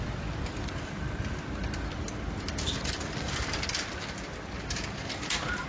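Ride noise from a bicycle rolling along a city street: a steady rumble of tyres and wind on the microphone, with scattered light clicks and one sharp knock near the end.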